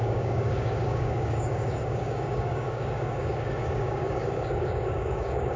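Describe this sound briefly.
Mugunghwa-ho passenger train running along an elevated concrete viaduct, a steady low rumble that slowly fades as it moves away.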